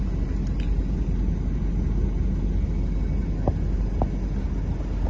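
Steady low rumble inside a car's cabin, with a few faint clicks about half a second in and again past the middle.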